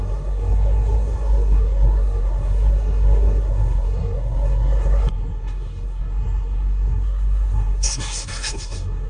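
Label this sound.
car horn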